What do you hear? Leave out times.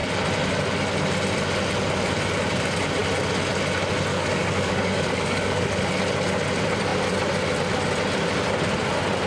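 LOVOL RG108 combine harvester's diesel engine running steadily under load while the machine cuts rice, a constant engine hum under a broad mechanical rush from the working header and threshing gear.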